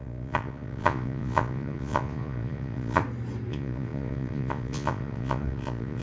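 Knife chopping on a cutting board: about ten sharp strokes at an uneven pace, over a steady low hum.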